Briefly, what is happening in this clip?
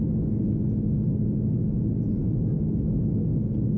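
Cabin noise of an Airbus A330 airliner in flight, heard at a seat over the wing: a loud, steady drone of the Rolls-Royce Trent 700 turbofans and rushing airflow, with a constant low hum.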